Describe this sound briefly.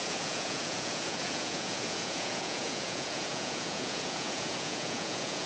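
Uji River in flood, its fast, high water churning past bridge piers in a steady, loud rush. The river is swollen by discharge from Amagase Dam.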